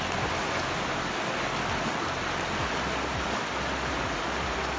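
River rapids rushing: whitewater pouring and breaking over rocks in a steady rush, easing slightly near the end.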